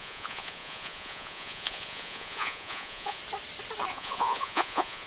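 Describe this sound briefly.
Hens clucking faintly.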